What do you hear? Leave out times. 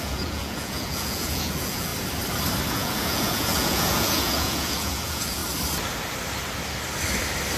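Ocean surf breaking and washing up on a sandy beach.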